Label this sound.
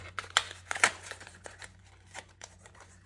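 packaging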